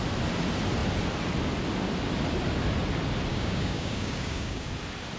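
Waterfall pouring into a rock pool: a loud, steady rush of falling and churning water, a little quieter near the end.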